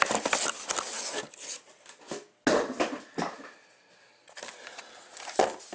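Cardboard shipping case being slid and lifted off a stack of shrink-wrapped trading-card boxes: scraping and rustling cardboard, then the boxes being handled and knocked against the table, the loudest knock about two and a half seconds in and another near the end.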